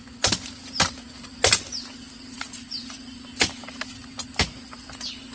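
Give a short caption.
A blade chopping bamboo shoots.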